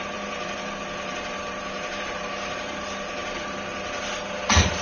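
Steady hum of a running motor, holding several fixed tones. Near the end, two sharp knocks about half a second apart.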